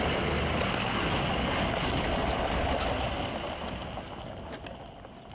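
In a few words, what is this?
pickup truck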